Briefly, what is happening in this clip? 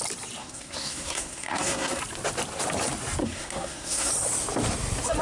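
Water splashing and sloshing against a small wooden outrigger canoe as it moves across a pond, with scattered short knocks and splashes throughout.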